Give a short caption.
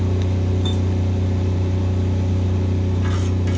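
Self-shielded flux-core arc welding with NR-305 wire: a steady crackling arc hiss over the drone of a Lincoln 305D diesel engine-driven welder.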